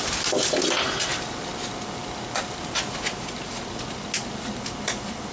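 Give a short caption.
Handling noises on a desk as paper and small objects are picked up and set down.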